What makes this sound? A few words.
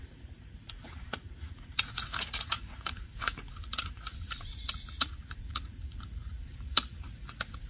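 handling noise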